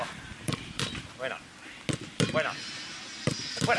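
Sharp thuds of footballs being struck in goalkeeper shot-stopping drills on artificial turf, coming in three pairs about a third of a second apart. A coach calls out briefly between them.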